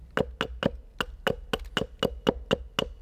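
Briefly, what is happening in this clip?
Small hatchet chopping and shaving a thin branch on a wooden stump chopping block to carve a tent peg.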